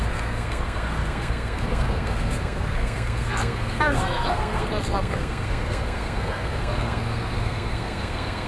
Walking on the road, Traffic Sound
Binaural recordings
15 March 2014, 17:53